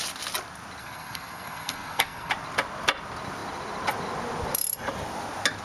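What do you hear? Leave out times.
Scattered metallic clicks and clinks of hand tools being fitted onto a rear brake caliper bolt, over a steady background noise that grows slowly louder.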